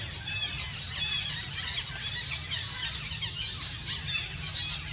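Infant long-tailed macaque screaming: a rapid run of shrill, high squeals, several a second, falling in pitch, without a break.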